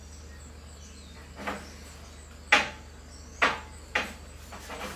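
A few short clicks and light knocks as a steel hydraulic line is handled and cleaned on a steel welding table, over a steady low hum.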